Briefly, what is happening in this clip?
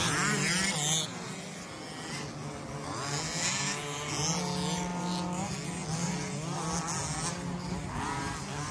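Several remote-control 2WD buggies racing on a dirt track, their motors whining in overlapping pitches that rise and fall as the cars accelerate and brake. A steady low hum runs underneath.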